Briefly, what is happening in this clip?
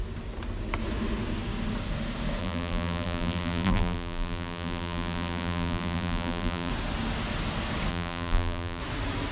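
A cabin door's lever handle clicks a few times as the door is opened, over a steady low hum and rushing noise of a ship's interior machinery and ventilation. A couple of single knocks come later.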